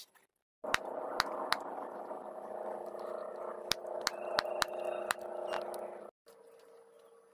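A knife chopping duck meat on a wooden stump block: a run of sharp, irregular chops over a steady background hum. The hum cuts off near the end.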